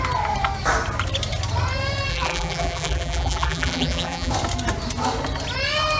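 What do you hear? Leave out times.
An animal calling.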